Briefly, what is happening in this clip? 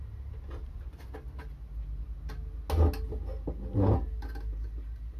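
A small aluminium stand frame with metal rods and rubber-tyred wheels, and a ruler, being moved and slid about on a wooden workbench: scattered knocks and scraping.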